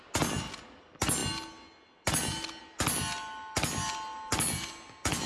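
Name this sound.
rifle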